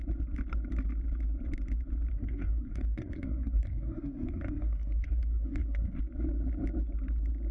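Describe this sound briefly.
Mountain bike rolling over hard-packed snow and ice: a steady low rumble with frequent small rattling clicks.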